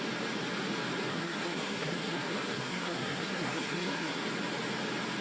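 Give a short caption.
Steady background hiss with a faint hum, the same throughout, with no distinct sounds in it.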